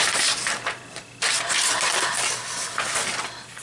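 Hands rubbing and handling a crocheted yarn tote bag on a cutting mat: rustling and scraping in several bursts, the loudest at the start and in the middle.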